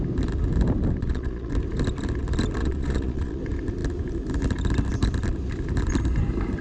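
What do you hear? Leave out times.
Street ambience heard through a moving body-worn camera: a loud, steady low rumble of wind and movement on the microphone, with scattered light knocks and passing traffic.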